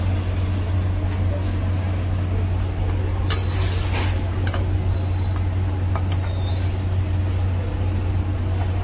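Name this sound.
spatula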